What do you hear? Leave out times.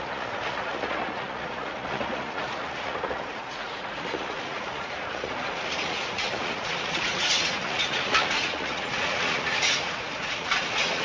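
Steam locomotive running at speed, heard from inside the cab.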